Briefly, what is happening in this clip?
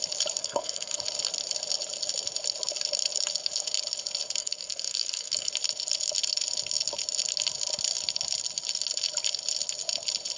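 Underwater ambience over a coral reef picked up by a submerged camera: a steady, dense crackle of tiny clicks with a faint hum underneath.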